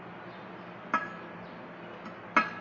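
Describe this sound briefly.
Hammer blows on metal during work on a cast transmission housing.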